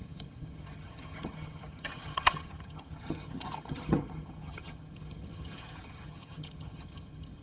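Paper rustling and a few soft knocks as a hardcover picture book is closed and handled, the loudest knocks about two and three and a half seconds in.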